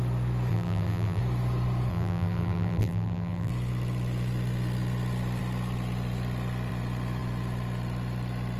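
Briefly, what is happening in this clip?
Thermo King SL200 trailer refrigeration unit running, its diesel engine giving a steady, even hum.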